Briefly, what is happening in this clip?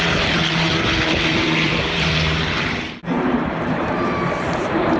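Propeller-driven display aircraft engines droning overhead.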